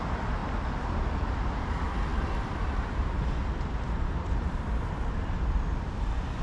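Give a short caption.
Steady rumble of city traffic.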